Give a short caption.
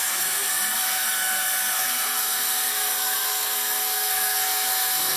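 CNC router spindle cutting grooves into a melamine board: a steady whine over a strong hiss of cutting.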